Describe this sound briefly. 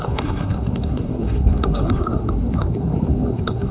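Handling noise on the phone.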